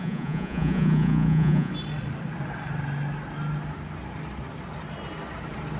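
Motor-vehicle engine running with a low hum, swelling louder for about a second from half a second in, then settling back to a steady level.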